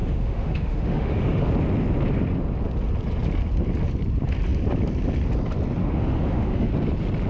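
Wind buffeting the microphone: a loud, steady low rumble, with a few faint ticks scattered through it.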